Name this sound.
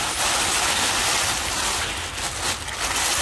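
plastic bag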